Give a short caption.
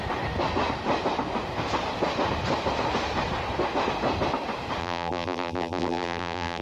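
Electric commuter train approaching and passing.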